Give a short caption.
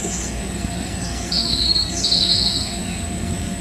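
A small bird singing faintly in the woods: thin, high notes.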